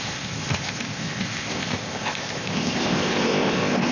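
ScaleTrains ES44AC model locomotive running along the track: a low motor and gear hum with the wheels clicking on the rails. It is a DCC-ready unit with no sound decoder, so only its mechanical running is heard.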